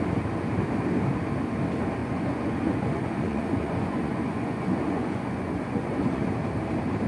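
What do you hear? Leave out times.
Running noise inside a 205 series electric multiple unit motor car (MoHa 205) at speed: a steady rumble of wheels on rail and the traction motors, with a faint high whine running through it.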